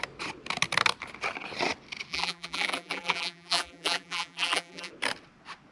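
Scissors cutting thin cardboard in an uneven run of short snips, several a second.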